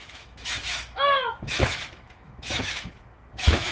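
Pool water splashing in four short bursts, about a second apart, as someone moves about waist-deep in an above-ground pool. About a second in there is one short high-pitched call.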